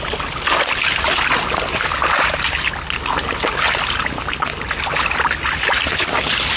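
Shallow muddy water sloshing and splashing irregularly as hands grope through the mud and feet wade in it.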